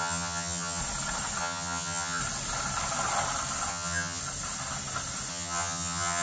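Filthy water rushing steadily out of a boiler purge hose held under the surface in a bucket, bubbling as it comes. A hot-water heating zone is being purged of air and sludge, and only a little air is coming through now.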